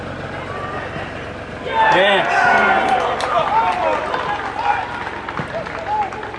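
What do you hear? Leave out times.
Players' voices calling and shouting across an outdoor football pitch during play.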